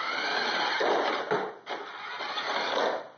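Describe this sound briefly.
Small electric motors of a self-driving, Arduino-controlled RC car chassis. First a string of short clicks and buzzes as the motors are switched on and off in quick succession, which the owner puts down to the left-turn and right-turn programming fighting each other and toggling the turn motor.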